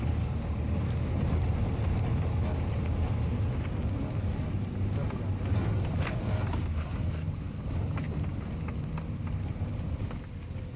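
Steady engine and road rumble heard from inside a moving vehicle, with a few brief knocks, the loudest about six and a half seconds in.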